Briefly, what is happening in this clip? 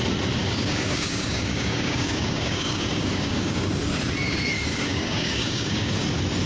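Radio-controlled trucks racing on a dirt track: a steady rumbling din, with faint short motor whines coming and going above it.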